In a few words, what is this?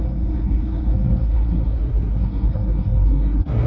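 car interior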